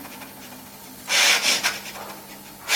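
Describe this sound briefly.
A person's limbs rubbing and shuffling rapidly against fabric bedding in involuntary, self-driven movements.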